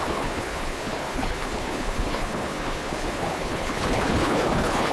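Steady rushing noise, like surf or heavy hiss, with no tones or voices; it swells briefly about four seconds in.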